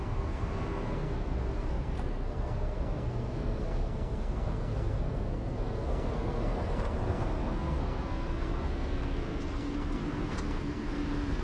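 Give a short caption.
Steady low rumble of wind and road noise on a handlebar-mounted camera as an electric scooter rides through city traffic.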